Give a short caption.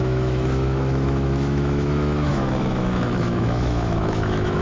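Honda CRF125F dirt bike's single-cylinder four-stroke engine under riding load, its pitch climbing as the throttle opens and dropping when it closes, several times over.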